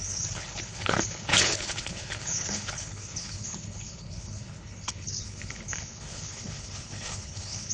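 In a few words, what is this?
ambience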